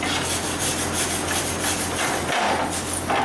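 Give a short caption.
Wire-feed welder arcing in three runs of steady crackling hiss.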